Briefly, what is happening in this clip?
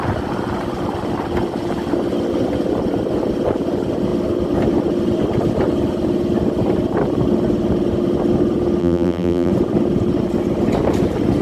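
Mumbai suburban electric local train running, a steady hum of several tones over a rumble.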